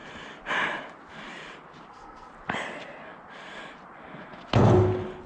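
Footsteps crunching in snow, a soft crunch every half second to second, then about three quarters of the way through a loud thump with a short ringing tail, as of a firewood round being dropped or thrown.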